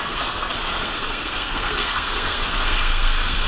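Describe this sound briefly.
Mine-train roller coaster running along its track with a steady rushing noise.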